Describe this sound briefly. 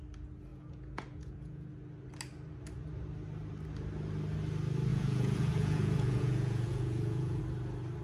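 A motor vehicle passing by.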